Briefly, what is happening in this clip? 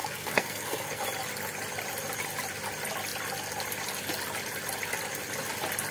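Steady bubbling and trickling of aquarium water, from rising air bubbles and circulating water.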